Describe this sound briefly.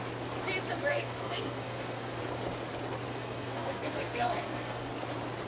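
Inflatable hot tub's bubble jets running: water churning and fizzing steadily over the constant low hum of the air-blower motor.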